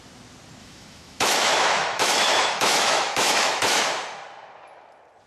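Five 9mm pistol shots from a Glock 19 firing 115-grain +P+ hollow points, in quick succession and coming a little faster each time, starting about a second in. Each shot leaves a ringing tail, and the last fades out over about a second and a half.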